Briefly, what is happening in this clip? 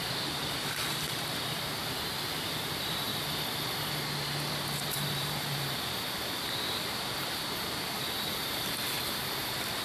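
Steady rush of river water.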